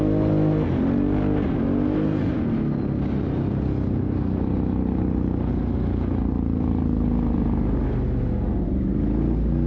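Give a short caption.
ATV engine running under way, its pitch rising and falling repeatedly as the throttle is opened and eased, heard from the rider's seat.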